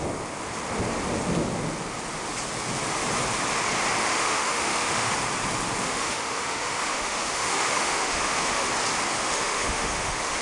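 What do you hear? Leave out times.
Heavy thunderstorm downpour: a loud, steady hiss of driving rain.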